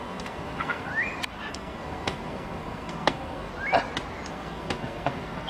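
Capuchin monkey knocking a green fruit against a wooden branch: scattered sharp knocks, about seven in six seconds. A couple of short rising chirps come about a second in and again near four seconds.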